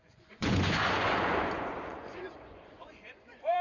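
An M777 155 mm towed howitzer fires about half a second in: one sudden blast whose rumbling echo dies away over the next two to three seconds.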